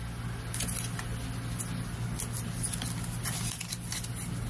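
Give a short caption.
A deck of Lenormand cards handled and shuffled by hand.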